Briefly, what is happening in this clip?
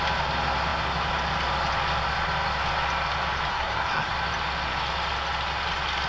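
Tractor engine running steadily.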